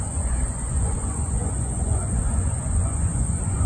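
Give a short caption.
Crickets chirping in a continuous high-pitched trill, with a low steady rumble underneath.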